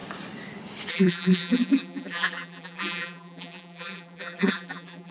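A person's short, breathy vocal bursts without words, starting about a second in and recurring through the rest.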